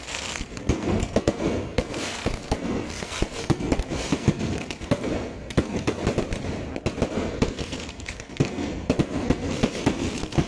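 A dense, continuous volley of fireworks and firecrackers going off together: many rapid bangs and cracks overlapping without a break.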